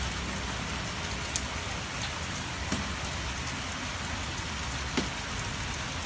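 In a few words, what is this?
rain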